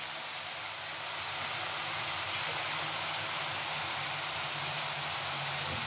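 Chopped water spinach (kolmi saag) sizzling in a kadhai on a low gas flame: a steady, even hiss as the wet greens cook down in their own water.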